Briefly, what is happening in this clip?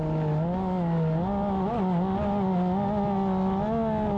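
Off-road buggy engine heard from on board while driving through sand dunes.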